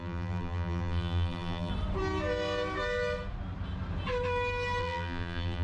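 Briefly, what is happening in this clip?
Vehicle horns sounding in street traffic.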